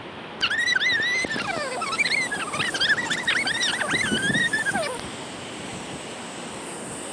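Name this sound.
tern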